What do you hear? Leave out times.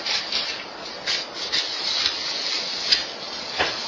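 A steady hiss with scattered, irregularly spaced ticks, clicks and short crackles.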